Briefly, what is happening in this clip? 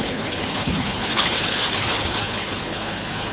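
Komatsu PC78UU excavator's diesel engine running steadily under working load.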